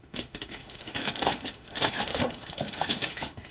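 Hands rummaging through a cardboard box of small cosmetics, lip-product tubes and nail-polish bottles, with a rapid clatter of clicks and rustling that is busiest around the middle.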